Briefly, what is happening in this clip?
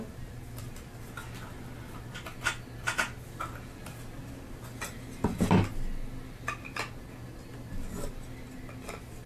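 Spells of rustling and crinkling from trading-card packaging and cards being handled, with a few sharp clicks between them.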